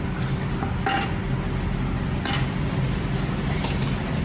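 Metal clinks and knocks as a vacuum brake booster and its pushrod are handled: a sharp click about a second in, another about two and a half seconds in, and a few faint ones near the end, over a steady low hum.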